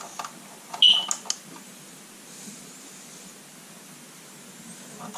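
A few light handling clicks and one sharp metallic clink about half a second in, from hands working the wire spool and its retaining nut on a MIG welder's spool spindle; quiet after that, with some light rustling near the end.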